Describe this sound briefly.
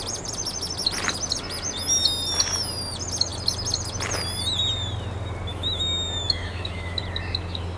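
Many overlapping high, bird-like chirps and warbling whistles with quick rising and falling glides, broken by scattered sharp clicks.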